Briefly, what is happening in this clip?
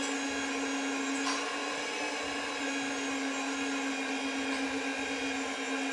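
Rothenberger electric pipe threading machine switched on and running steadily while threading a pipe. Its motor whine rises slightly.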